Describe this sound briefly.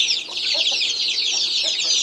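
A brood of free-range chicks peeping nonstop, many short, high, falling cheeps overlapping.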